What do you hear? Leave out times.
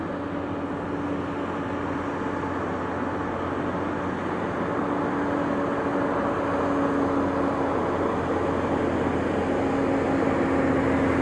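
Heavy diesel truck engine pulling steadily under load on a climb, at an even pitch.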